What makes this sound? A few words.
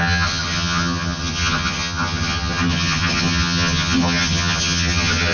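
sheep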